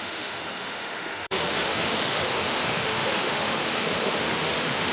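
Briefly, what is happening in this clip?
Steady rush of river rapids, white water pouring between boulders.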